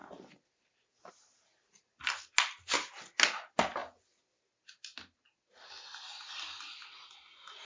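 Fabric panel and acrylic quilting ruler being handled and set down on a cutting mat, a series of sharp knocks and rustles. From about six seconds in, a rotary cutter rolls along the ruler's edge through the fabric in one long steady cut.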